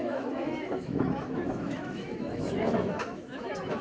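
Indistinct chatter: several voices talking over one another in a room, no single voice standing out.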